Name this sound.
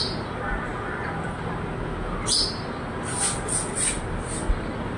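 parrot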